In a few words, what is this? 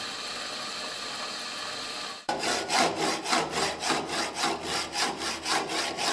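hacksaw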